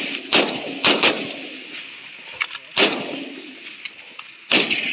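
Rifle fire in a firefight: about six separate shots at irregular intervals, two of them in quick succession about a second in. Each shot trails off in a long echo.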